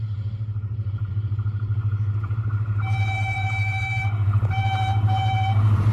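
Horn of a Pakistan Railways HGMU-30 diesel-electric locomotive sounding one long blast about halfway through, then two short blasts, as the train runs up at speed. Under it the locomotive's deep rumble grows steadily louder as it approaches.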